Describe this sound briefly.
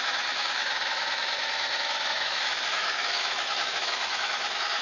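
Hart battery-powered pressurized cleaner spraying on its rinse setting: the motor whirs and water hisses out onto a car body.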